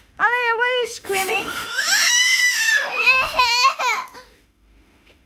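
A baby squealing and screaming in short high-pitched calls, with one long shrill scream about a second in.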